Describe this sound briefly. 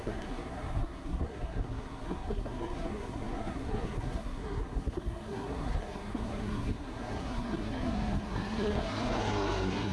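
Wind buffeting an action camera's microphone on a moving bicycle: a loud, steady, rumbling rush of air.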